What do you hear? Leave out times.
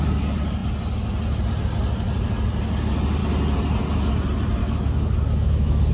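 Helicopter engine and two-bladed main rotor running steadily on the ground: a loud, even drone with a strong low hum.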